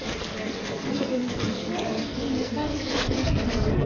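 Pigeons cooing, low and soft, over the faint chatter of a group of people.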